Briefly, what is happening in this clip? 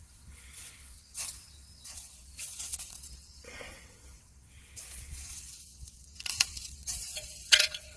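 Fat dripping from pork belly onto lit charcoal inside an earthenware jar barbecue, hissing and crackling in irregular bursts.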